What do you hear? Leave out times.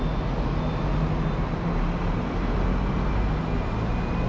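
Hong Kong double-decker electric tram running on street rails with a steady rumble.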